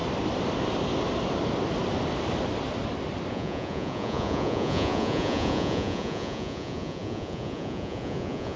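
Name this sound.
ocean waves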